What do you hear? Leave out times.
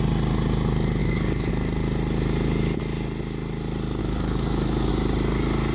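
Case garden tractor's engine running steadily under load, driving a front-mounted snow blower that is throwing snow.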